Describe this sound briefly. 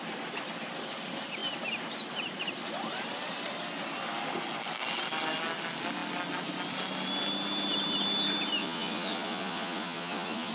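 Twin electric motors and propellers of a HobbyKing Canadair CL-215 RC seaplane running as it takes off from the water and flies away.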